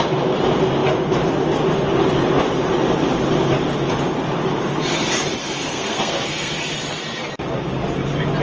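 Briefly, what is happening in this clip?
A vintage tram running along its street track, heard from on board: a steady rumble of wheels on the rails with a few brief sharper clatters.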